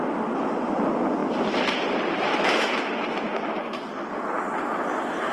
Soundscapes > Nature
Thunder & Lightning Storm
Field Recording of severe weather, thunder & Lightning.
Rain, Lightning, Field-recording, Storm, Thunder-storm, Weather